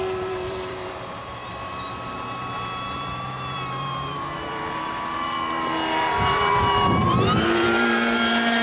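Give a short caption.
Multiplex Mentor RC trainer's electric motor and propeller whining in flight.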